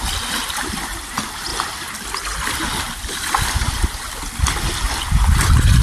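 Small lake waves lapping and trickling, with wind buffeting the microphone as a low rumble that grows much louder near the end.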